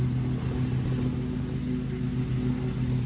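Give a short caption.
A steady low engine-like drone with a constant hum that does not change in pitch.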